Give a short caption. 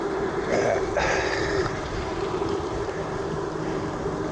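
Steady rolling hum of mountain bike tyres on an asphalt path.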